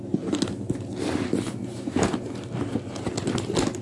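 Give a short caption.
Leather handbag and its strap being handled and turned over, with irregular rustles and light knocks.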